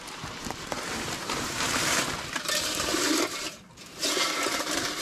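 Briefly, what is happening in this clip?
Rustling and crinkling of a woven plastic feed sack and dry hay being handled and stuffed by hand.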